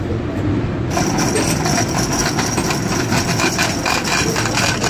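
Hand chain hoist rattling and clinking as it lowers a car engine and gearbox, many short metallic clicks over a steady mechanical rumble.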